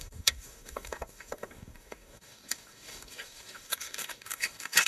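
Irregular light metallic clicks and short scrapes of a screwdriver working at the oil pan flange, prying the pan loose from the engine block's gasket seal. The clicks come thickest about four to five seconds in.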